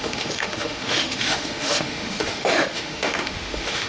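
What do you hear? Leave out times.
Skateboard on concrete: the wooden deck knocking against the concrete several times.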